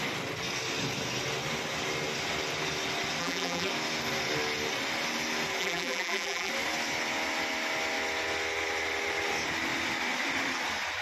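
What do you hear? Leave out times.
Angle grinder running against steel.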